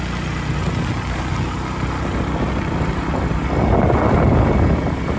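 Motorbike engine running steadily while riding, under a rushing noise that grows louder about three and a half seconds in.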